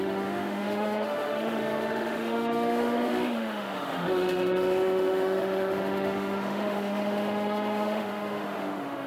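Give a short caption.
Race car's engine at high revs, heard inside the stripped cabin on track.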